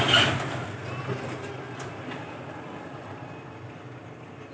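Metal sewing machine parts worked by hand as a new rotary hook is pressed onto the lower shaft: a short scrape at the start, then a few light clicks. A low steady hum runs underneath.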